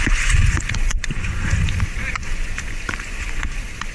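Water splashing and sloshing right at a camera riding at the surface as a snorkelling swimmer moves through the water, with scattered sharp clicks and irregular low thumps.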